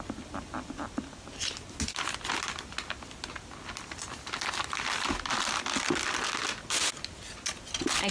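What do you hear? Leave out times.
Wrapping paper crinkling and rustling in irregular bursts as it is folded and creased around a gift box.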